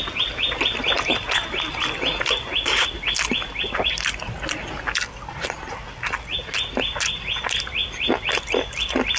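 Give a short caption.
Close-miked chewing and crunching of food, with irregular crisp crunches from crunchy long-bean salad and raw vegetables.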